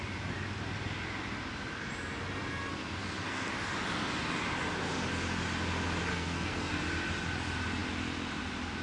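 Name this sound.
engine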